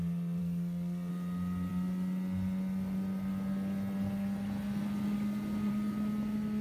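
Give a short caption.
Johnson GT 10 hp two-stroke outboard motor running at planing speed, its tone steady and slowly rising.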